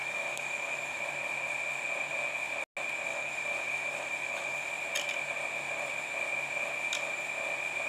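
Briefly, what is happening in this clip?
Steady machine hum with a high-pitched whine over it, unchanging throughout, with a few faint clicks.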